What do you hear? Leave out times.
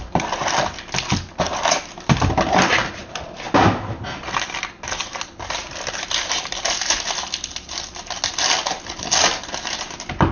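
Foil trading-card pack wrappers crinkling and tearing as packs are handled and ripped open, with cards shuffled between; an irregular run of rustles and crackles.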